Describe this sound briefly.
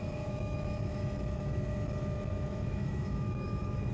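Helicopter running in flight, heard from inside the cabin: a loud, steady drone with a steady high whine over it.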